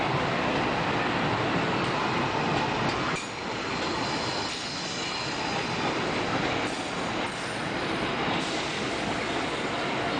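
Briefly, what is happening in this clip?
Metro-North electric multiple-unit commuter train running past at speed, a continuous loud rolling rush of wheels on rails.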